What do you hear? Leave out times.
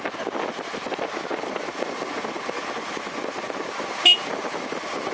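Steady rushing of wind and tyres from a bicycle rolling along in a group of cyclists.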